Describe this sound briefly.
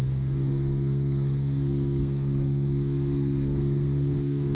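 Motorboat engine running steadily under load while towing a rider, a constant low drone over a rumble.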